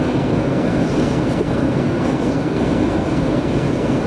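Car cabin noise while driving: a steady low rumble of the engine and tyres on the road.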